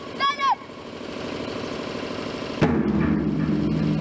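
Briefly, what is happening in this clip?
A female cadet shouting drill commands on a parade ground.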